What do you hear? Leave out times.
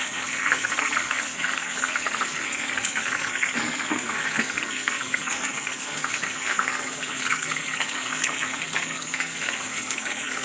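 Battered porgy deep-frying in a skillet of hot oil: steady sizzling with fine crackles, over a low steady hum.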